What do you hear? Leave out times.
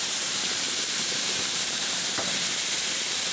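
Sockeye salmon fillets sizzling on a hot gas grill grate: a steady hiss.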